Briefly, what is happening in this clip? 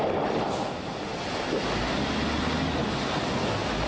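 Bushmaster armoured vehicle driving.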